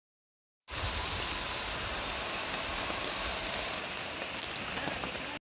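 Rain falling steadily on forest leaves, with scattered sharper drop ticks and a low rumble underneath. It starts abruptly about a second in and cuts off suddenly near the end.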